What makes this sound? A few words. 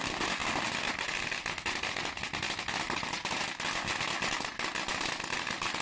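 firecrackers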